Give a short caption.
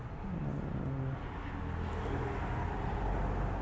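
Road traffic noise with vehicle engines running.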